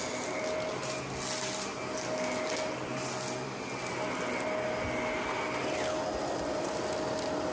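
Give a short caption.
Shark Navigator upright vacuum running with a steady motor whine as its brushroll is pushed over a rug and concrete floor.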